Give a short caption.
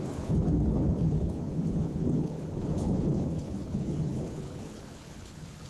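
Thunder from a very close thunderstorm over steady rain.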